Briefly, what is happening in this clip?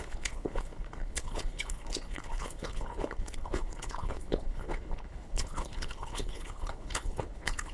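Close-miked chewing and biting of bibimbap, with a metal spoon clicking and scraping against a stainless steel bowl many times as the rice is mixed and scooped.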